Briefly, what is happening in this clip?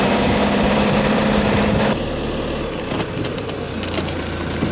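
Motorhome engine and road noise heard from inside the cab while driving, a steady running drone that changes abruptly a few times as short clips are cut together.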